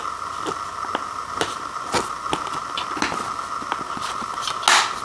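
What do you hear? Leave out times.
Plastic Blu-ray keep case and disc being handled: light clicks and taps.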